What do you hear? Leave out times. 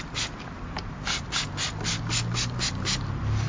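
Trigger spray bottle of tyre dressing squirted onto a scooter tyre.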